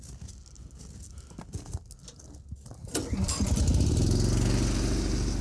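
A few faint clicks, then a Honda single-cylinder gasoline engine on an air compressor starts about three seconds in and settles into a steady run.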